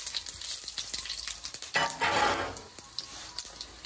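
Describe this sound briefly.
Whole cumin seeds and other whole spices sizzling and crackling in hot mustard oil in an aluminium kadhai as they are stirred with a wooden spatula.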